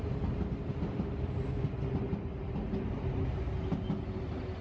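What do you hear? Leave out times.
Nankai 9000 series electric train running past on the track.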